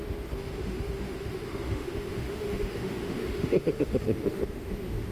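Mountain stream rushing over boulders in a small cascade: a steady, unbroken rush of water. About three and a half seconds in, a person's voice gives a short, rapid run of pulses.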